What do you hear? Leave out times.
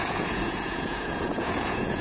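Tractor's diesel engine running steadily.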